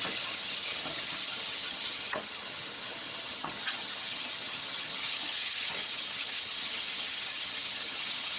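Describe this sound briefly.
Ground pork sizzling in a nonstick frying pan, a steady frying hiss, as a spatula stirs and breaks it up.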